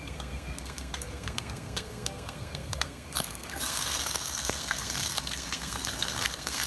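Mustard and fenugreek seeds giving scattered faint pops in hot coconut oil in a kadai. About three and a half seconds in, chopped onion goes into the oil and a faint, steady sizzle of frying starts.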